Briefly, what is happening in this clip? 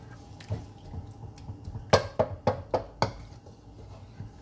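Wooden slotted spatula stirring beef mince and tomatoes in a metal frying pan, knocking and scraping against the pan. There are single knocks early on.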